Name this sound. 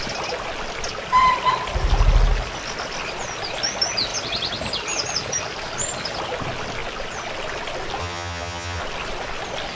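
birds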